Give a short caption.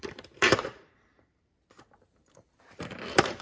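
Hands working a plastic fuel tank and its mounting hardware on a Stihl FS81 trimmer: scattered clicks, scrapes and light rattles as the tank is slid on over the bolts and nuts are put on, in short bursts with pauses between.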